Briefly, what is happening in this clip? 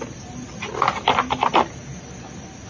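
Hard plastic toy car being handled and turned over: scattered clicks and knocks of plastic.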